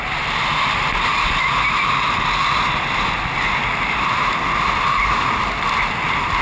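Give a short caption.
Skis hissing through deep powder snow.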